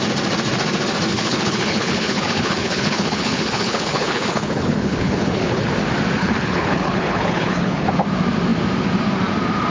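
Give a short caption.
Steam locomotive working hard and its passenger train passing close beneath: a loud, dense, steady rush of exhaust and rolling noise.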